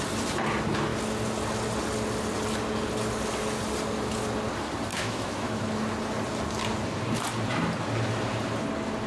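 Steady background noise with a faint hum, broken by a few sharp clicks, two of them standing out about five and seven and a half seconds in.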